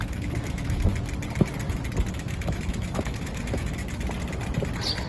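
Bicycle rolling along a paved path: a steady low tyre rumble with scattered light clicks and rattles from the bike, and one brief high squeak near the end.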